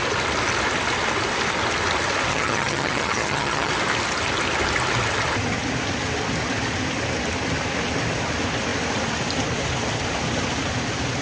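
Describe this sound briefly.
Water pouring into fish-hatchery rearing tanks from inflow pipes and over a small weir, a steady rushing.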